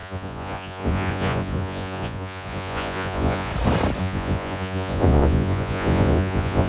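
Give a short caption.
Wind buffeting the microphone over the rush and splash of water along the hull of a Corsair F28 trimaran sailing at about 10 knots, the noise swelling and easing.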